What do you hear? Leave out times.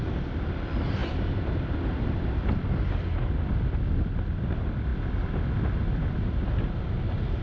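Motorcycle riding at speed on a highway: steady engine and wind rush on the microphone.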